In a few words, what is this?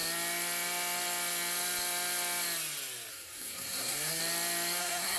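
brush cutter engine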